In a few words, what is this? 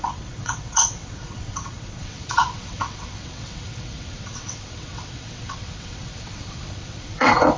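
screwdriver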